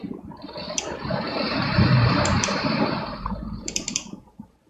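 Computer mouse clicks: a few single clicks, then a quick cluster of clicks near the end, as when double-clicking, over a background hiss.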